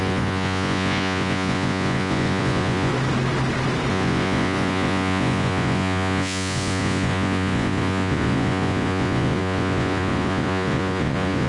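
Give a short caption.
Diesel engines of a subway snow-thrower work train, a work locomotive and a snow-thrower car, running with a steady heavy drone as the train moves along.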